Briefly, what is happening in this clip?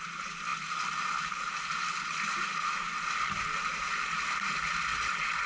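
Suzuki Jimny JB74's 1.5-litre four-cylinder engine pulling slowly over a muddy, stony off-road track, its tyres crunching and ticking on loose stones. It grows louder as it nears and passes close by.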